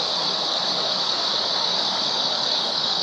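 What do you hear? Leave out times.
Steady, high-pitched drone of an insect chorus over a light hiss.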